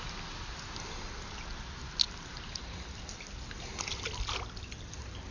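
A small splash about four seconds in as a little bluegill is dropped back into the creek, over a steady low rumble.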